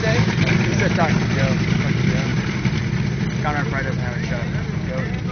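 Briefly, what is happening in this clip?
An engine idling with a low, steady drone, under faint talk in the background.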